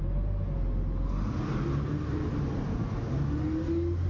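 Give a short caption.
Engine of an Autocar rear-loader garbage truck running as the truck drives along, its pitch rising and falling with throttle changes.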